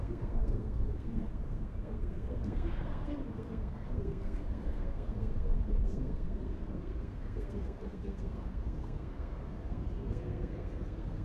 Cathédrale Saint-Maurice dAngers, Angers, France - (597) Stairs to the Cathedral
Stairs to the Cathedral (atmo) with bells at the end of the recording.
ORTF recording with Sony D100
sound posted by Katarzyna Trzeciak